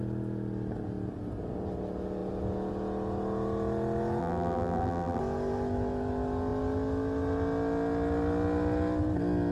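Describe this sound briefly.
Yamaha MT-10's crossplane inline-four engine heard from the rider's seat.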